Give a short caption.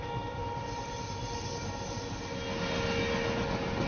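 A long passenger train running, heard from an open coach door: a steady rumble of wheels on the track with rail clatter.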